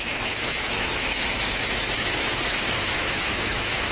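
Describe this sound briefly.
Pressure-washer wand spraying a high-pressure jet of water onto concrete, a steady high-pitched hiss.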